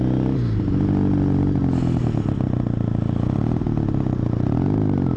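Benelli TNT 300's parallel-twin engine through an SC Project aftermarket exhaust, ridden at low speed in traffic. The revs fall sharply about half a second in, ease down over the next couple of seconds, then dip and pick up again near the end.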